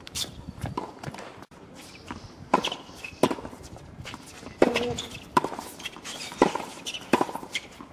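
Tennis rallying on a hard court: the ball is struck by a racket and bounces, giving a series of sharp pops roughly every second, along with shoes moving on the court.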